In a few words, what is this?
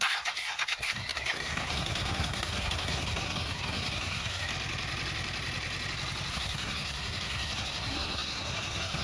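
motorcycle engine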